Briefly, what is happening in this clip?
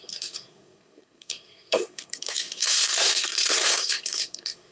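Foil trading-card pack wrappers crinkling and tearing as they are opened by hand.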